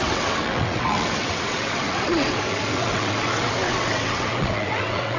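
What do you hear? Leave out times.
Steady background din of a large indoor public hall, with a low hum running under it and a few soft low thumps.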